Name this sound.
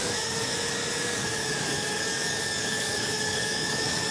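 drone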